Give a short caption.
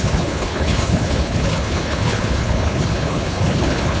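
BNSF manifest freight train passing at track speed.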